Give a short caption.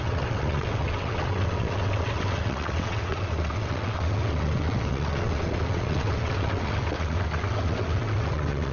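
JCB 3DX backhoe loader's diesel engine running steadily as the machine drives along, a low drone.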